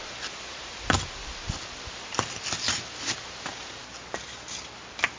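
Sandstone rocks being set down and shifted by hand on a fire-pit ring: a few faint, scattered knocks and scrapes of stone on stone, the loudest about a second in.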